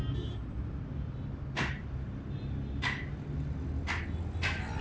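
Steady low background rumble like distant traffic, with four short sharp clicks in the second half, spaced about a second apart or less.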